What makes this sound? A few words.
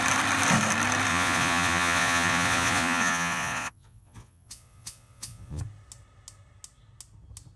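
blender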